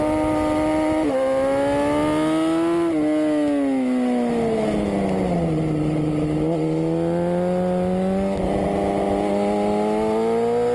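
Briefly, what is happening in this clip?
Superbike engine heard onboard at racing speed, its revs climbing and falling as the bike accelerates and brakes, with sudden pitch jumps at gear changes. Wind rush on the microphone underneath.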